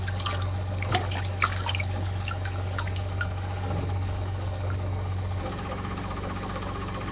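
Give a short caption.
Water splashing in an ice-fishing hole as a walleye is lifted out by hand.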